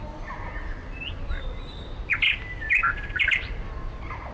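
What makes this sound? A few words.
bird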